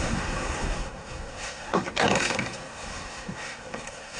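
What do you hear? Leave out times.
Kitchen knife and avocado handled on a wooden table.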